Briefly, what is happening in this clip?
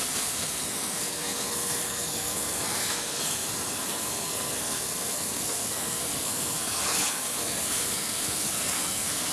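CNC plasma cutter's torch cutting steel plate: a loud, steady hiss of the plasma arc and its gas jet.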